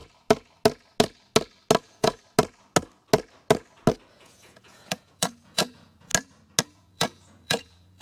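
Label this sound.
hammer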